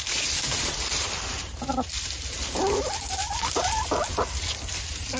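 Backyard hens making quiet calls: a short call about one and a half seconds in, then a run of soft rising and falling trills for a second or two, with faint ticks and rustles from the birds pecking about in straw.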